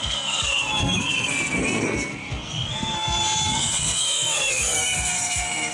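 Spark RC impeller jet, an electric ducted fan on 12-cell power, whining as it flies past. The whine rises about halfway through, then drops in pitch as it goes by, loudest just after the middle.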